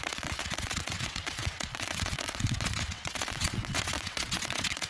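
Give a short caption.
Sunwing Super Gatlin Blaster consumer firework firing nonstop: a dense, rapid crackling and popping as a stream of sparks shoots up and bursts.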